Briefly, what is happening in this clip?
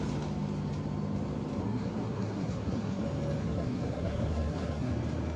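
On-board ride noise of an Iveco Urbanway 18 articulated bus running on compressed natural gas: a steady engine hum whose pitch rises and falls as the bus speeds up and slows, over road rumble.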